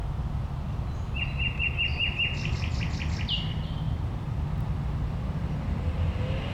Großer Tiergarten, am sowjetischen Ehrenmal, Berlin, Germany - 3 nachtigallen am sowjetischen ehrenmal, tiergarten
3 nachtigallen (17 augenblicke des fruehlings)
3 nightingales (17 moments of spring)